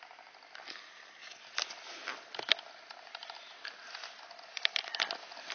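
Rustling and crackling of leaves and plant litter close to the microphone, with scattered sharp clicks.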